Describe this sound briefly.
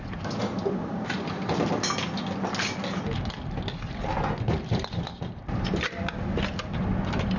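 Metal cooking utensils clattering and scraping against a wok and steel pots as boiled seafood and corn are tossed and ladled, many sharp knocks in irregular succession over a steady low kitchen hum.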